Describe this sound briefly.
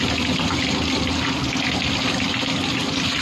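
Tap water running hard from a wall tap and splashing over a rooster being bathed under it, spattering onto the ground and a plastic bucket.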